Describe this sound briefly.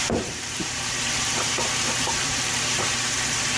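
Ground beef sizzling as it fries in a hot pan and is stirred with a silicone spatula, a steady hiss.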